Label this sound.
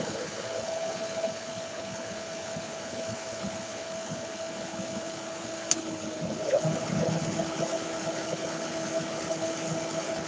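band saw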